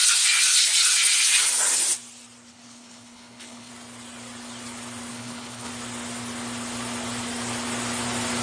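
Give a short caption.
Vertical milling machine running with a steady motor hum.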